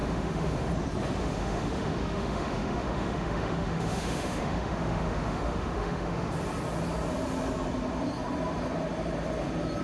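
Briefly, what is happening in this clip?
NYC Subway R68/R68A train pulling into an underground station: a steady loud rumble of wheels on the rails with some clickety-clack, and short high screeches of wheels or brakes several times as it slows.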